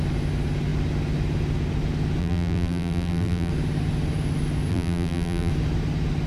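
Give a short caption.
Procharged 572 cubic-inch big-block Chevy V8 in a Pontiac GTO cruising at a steady, light throttle, heard from inside the cabin as a low, even drone with no revving.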